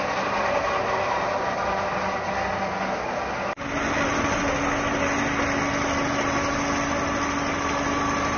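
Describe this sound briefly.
Concrete mixing pump machinery running with a steady drone and a constant hum.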